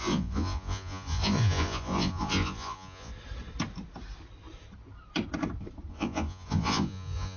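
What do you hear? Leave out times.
Scattered clicks, taps and rubbing as hands work a plastic quick-connect fuel-line clip loose at the van's fuel tank.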